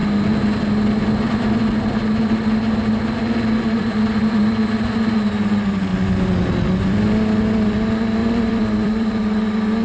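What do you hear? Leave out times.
Electric motors and propellers of an FPV quadcopter whining steadily, heard close up from its onboard camera, the pitch wavering up and down as the throttle changes.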